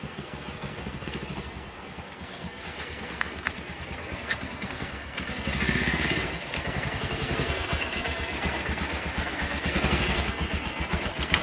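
Bajaj Pulsar motorcycle's single-cylinder engine running as the bike rides up the lane and pulls up close. It gets louder from about five and a half seconds in, as the bike comes near.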